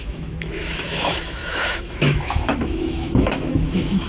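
Light rustling from handling, with a few sharp knocks.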